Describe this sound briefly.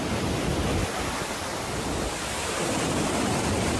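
Niagara Falls pouring down close by: a loud, dense, steady rush of falling water and spray, growing gradually louder, with gusts of the falls' wind buffeting the microphone.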